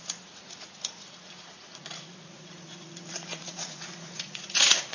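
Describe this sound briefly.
Handling noise from a fabric frame bag being fitted and strapped to a bicycle's top tube: scattered small clicks and rustles.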